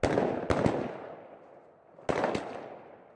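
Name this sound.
fireworks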